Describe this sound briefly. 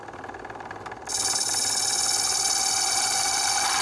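Key-cutting machine's cutting wheel grinding a notch wider in the bit of a skeleton key, in three bursts.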